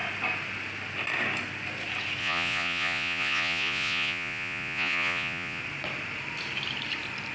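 Plastic kitchenware clattering: bowls, a plastic sieve and chopsticks knocking against each other, with a few sharp knocks and a stretch of busier clinking and liquid swishing in the middle.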